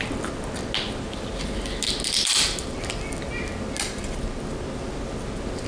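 Eating a seafood boil: a few sharp clicks and a short burst of crackling crunches about two and a half seconds in, from handling and biting into the food.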